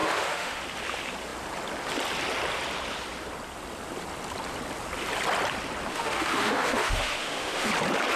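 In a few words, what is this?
ocean waves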